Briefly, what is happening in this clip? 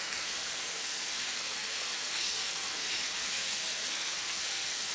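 Cold Jet dry ice blaster nozzle running, a loud, steady hiss of compressed air and dry ice pellets blasting chewing gum off a subway car's metal door threshold.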